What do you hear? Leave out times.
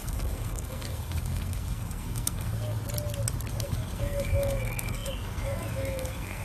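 Glowing charcoal embers crackling with sparse sharp ticks over a low steady rumble, while birds call.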